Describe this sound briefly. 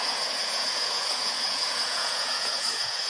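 Steady outdoor ambience: an even, high-pitched hiss that holds without change, with a few faint clicks late on.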